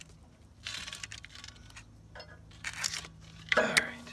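Old rubber wheel belt being pulled and stripped off a sawmill's band wheel, with rough tearing and scraping in three bursts. The last burst, near the end, is the loudest.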